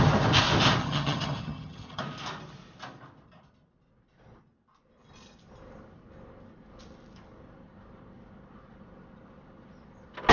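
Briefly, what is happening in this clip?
An overturned ten-wheel lorry crashes down onto its wheels as it is pulled upright.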